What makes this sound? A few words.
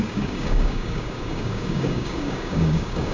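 cough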